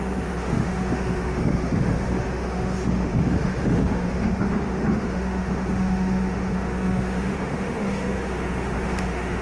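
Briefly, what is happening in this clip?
Hyundai 210 crawler excavator's diesel engine running steadily with a constant hum while the machine works its boom and bucket. Scattered short knocks come through over it.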